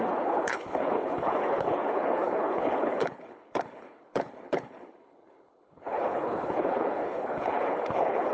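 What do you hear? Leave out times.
Gunfire from a .300 Blackout AR-15 carbine.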